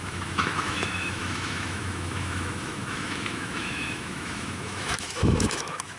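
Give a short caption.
Handling noise from a camera being moved against camouflage clothing.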